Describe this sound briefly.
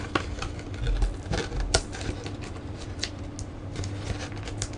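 Hard plastic action figures being handled, with irregular light clicks and taps of plastic on plastic and a few sharper knocks.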